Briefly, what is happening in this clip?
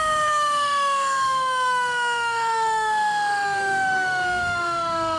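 Mechanical siren winding down, its pitch falling slowly and evenly through the whole stretch, with shorter wavering tones rising and falling over it.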